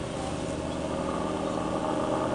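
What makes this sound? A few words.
outdoor ambience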